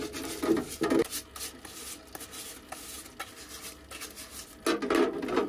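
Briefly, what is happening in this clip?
Parts washer running while a grinder gear is scrubbed with its flow-through brush: steady wet scrubbing and rubbing, with a few louder knocks of metal against the tub.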